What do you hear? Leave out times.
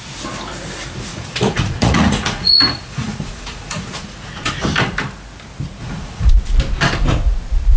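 A person walking out through a glass-panelled room door.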